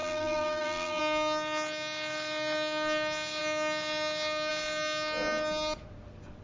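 Ship's horn sounding one long, steady blast that cuts off suddenly near the end.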